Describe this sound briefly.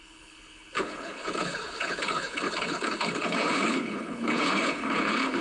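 RC car engine sound kit playing a simulated car engine through its speaker.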